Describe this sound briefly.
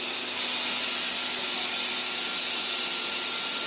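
PE plastic pipe extrusion line running: a steady hum and hiss of its electric motors and water pumps, with a steady high whine over it.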